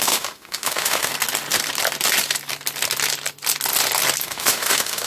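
Clear plastic packaging film crinkling and crackling in irregular rustles as a rolled diamond-painting canvas is worked out of its plastic sleeve. A faint steady hum runs underneath.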